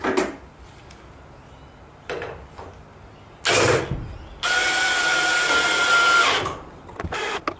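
18V cordless drill-driver driving a wood screw into a timber frame. A short burst about four seconds in, then the motor runs steadily for about two seconds and stops suddenly. A few light knocks and clicks from handling the screw and frame come before and after.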